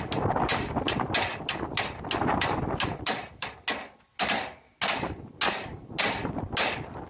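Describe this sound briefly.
Heavy hand hammer striking the steel steering arm of a truck's front axle at the tie-rod end joint.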